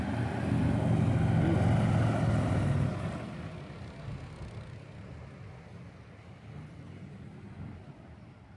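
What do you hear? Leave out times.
A motor vehicle driving past.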